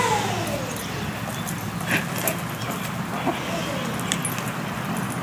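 Dogs playing, heard faintly: a few short whimpers and yips with light clicks and scuffles. Just after the start a steady whining tone slides down in pitch and fades.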